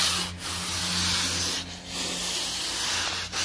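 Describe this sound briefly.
Wooden-backed upholstery brush scrubbing soap-sprayed sofa fabric by hand in quick back-and-forth strokes, with a couple of brief pauses. A low steady hum runs underneath.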